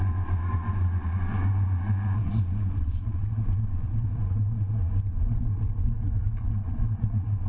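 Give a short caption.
Race car's engine heard from inside its stripped cockpit under hard acceleration.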